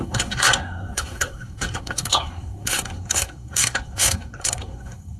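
Hand socket ratchet clicking as it backs out the 13 mm oil drain plug: a few scattered clicks at first, then an even run of about three clicks a second near the middle.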